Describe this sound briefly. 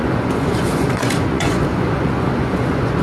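Tarot cards being laid out on a table: a few soft taps and clicks as cards are set down, over a faint steady room hum.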